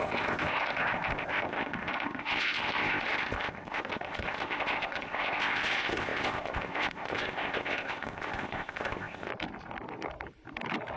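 Lions feeding on a buffalo carcass: irregular tearing, crunching and scraping as they bite and pull at the hide and flesh, with louder rasping stretches about two and a half and five and a half seconds in.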